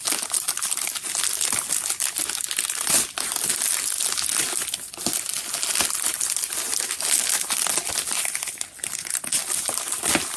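A delivery package being opened by hand: its wrapping crinkling and tearing unevenly, with two sharper, louder tears about three and four and a half seconds in.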